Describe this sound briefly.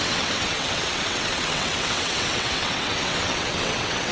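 Compressed air hissing loudly and steadily from a leaking air line on a 13-year-old Ashok Leyland bus, escaping where a line was undone. The leak keeps the air pressure from building, so the bus cannot be moved.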